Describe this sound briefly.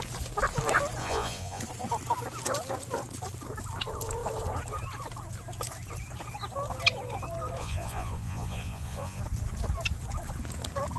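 A mixed flock of free-range chickens and roosters clucking on and off.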